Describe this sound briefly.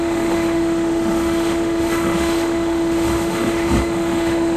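Henry canister vacuum cleaner running with a steady motor whine while its floor tool is pushed back and forth over a thick rug, with irregular brushing and bumping from the head.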